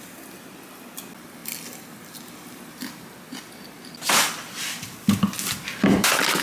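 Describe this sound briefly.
Kitchen prep sounds: bursts of plastic packaging being crinkled and torn open.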